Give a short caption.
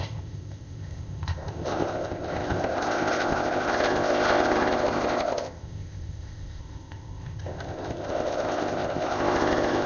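Brother domestic sewing machine running a stitch-regulated free-motion quilting stitch through a quilt guided along a ruler.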